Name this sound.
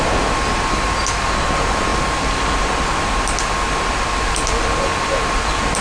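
computer mouse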